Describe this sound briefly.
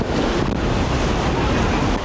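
Steady wind noise on the microphone over rough water and churning boat wakes in an inlet.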